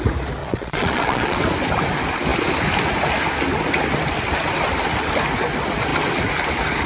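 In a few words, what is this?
wind and waves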